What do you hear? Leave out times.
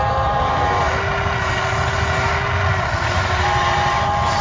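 Electric motors of a Huina RC excavator whining steadily as the arm and bucket dig.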